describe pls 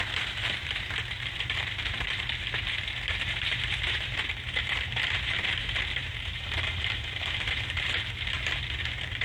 Sound effects > Natural elements and explosions
Rain on a Plastic Roof
The sounds of rain falling on a plastic roof. Recorded 27th August in Somerset, England. Recorded with a Google Pixel 9a phone. I want to share them with you here.